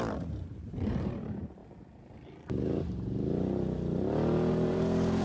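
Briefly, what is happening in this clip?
Can-Am Outlander XMR ATV's V-twin engine revving hard in repeated rises and falls as it churns through deep mud and water, with water and mud splashing.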